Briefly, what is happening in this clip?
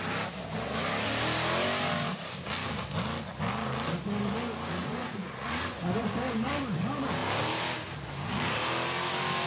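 Rock bouncer buggy engine revving hard in repeated rising and falling bursts as the buggy crawls and bounces up a rocky hill.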